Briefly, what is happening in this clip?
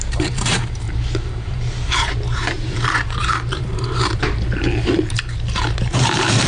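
Metal spoon scraping and scooping packed freezer frost.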